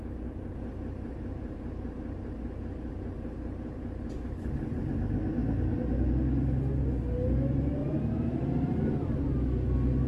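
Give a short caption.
Mercedes-Benz Citaro G articulated bus's OM906hLA six-cylinder diesel, heard inside the passenger cabin: idling steadily.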